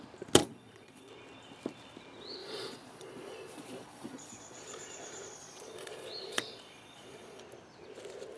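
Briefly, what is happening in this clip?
A few sharp clicks of hand cutters snipping through a skinned muskrat's tail.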